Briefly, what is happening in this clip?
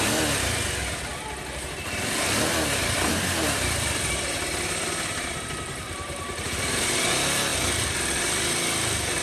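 Bajaj Pulsar 220F's single-cylinder engine running and being revved up and down several times. It has the abnormal 'crack sound' that the mechanic blames on a worn balancer weight, to be cured by fitting a new balancer and resetting the balancer gear timing.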